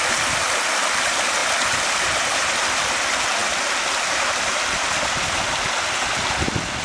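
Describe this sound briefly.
Small mountain stream running over rocks, a steady rushing and gurgling of water. Its loudness and tone shift abruptly a few times.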